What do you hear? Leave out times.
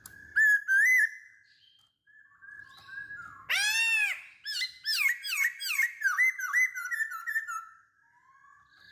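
A caged black-throated laughingthrush singing: a string of loud, clear, slurred whistled phrases that keep changing.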